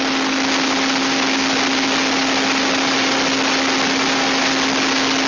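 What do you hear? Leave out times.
Large diesel generator set running steadily at constant speed, very loud, with a steady hum over the engine's noise and no change in pitch.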